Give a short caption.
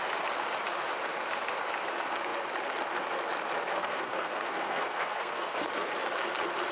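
Model train running past on garden railway track: the coaches' wheels rolling and clicking over the rail joints.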